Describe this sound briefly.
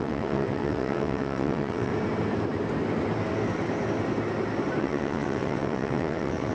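Tokyu 8500 series electric train running at a steady speed, heard from its motored front car: an even hum and whine from the traction motors and gears, held at a nearly constant pitch, over the rumble of wheels on rail.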